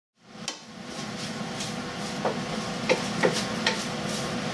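Wooden spatula stirring shredded chicken and vegetables in a frying pan, knocking against the pan several times, over a steady low hum and hiss.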